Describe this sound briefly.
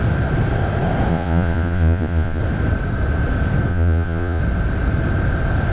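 Motorcycle travelling at steady speed on the open road: the engine runs evenly under heavy wind rush on the microphone, with a thin, steady high whine on top.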